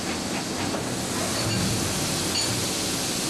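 Muratec Murata MW400 CNC lathe running inside its enclosure: a steady hiss, with two short sharp clicks about one and a half seconds in and again a second later.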